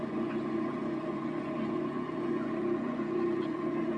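Small motorboat's engine running steadily as the boat moves along the river.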